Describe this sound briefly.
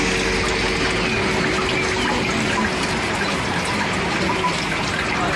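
Water running and splashing steadily, with small drips and trickles through it.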